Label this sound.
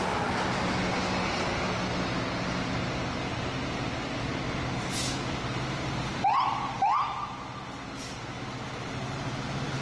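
siren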